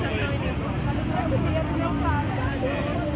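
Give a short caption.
Crowd chatter and babble over the steady low running of motorcycle engines.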